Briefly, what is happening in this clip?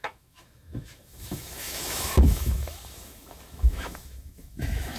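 Scattered knocks and thumps of a plywood drawer, its metal drawer slide and a cordless drill being handled on a wooden floor while the slide is refitted.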